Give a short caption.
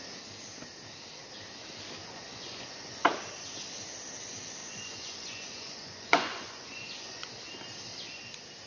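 Tropical rainforest insect chorus.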